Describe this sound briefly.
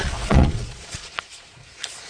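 Rustling and small knocks as someone climbs into a car.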